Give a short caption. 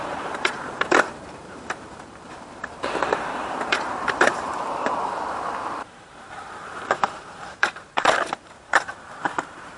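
Skateboard wheels rolling over concrete, with a series of sharp wooden clacks as the board is popped and slapped back down onto the ground.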